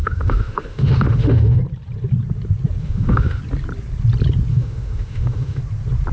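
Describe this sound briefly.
Water sound picked up by a camera held underwater: a dense, muffled low rumble of moving water, with frequent small clicks and knocks.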